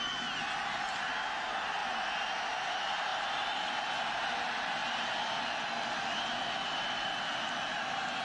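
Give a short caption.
Large football stadium crowd making a steady din of many voices.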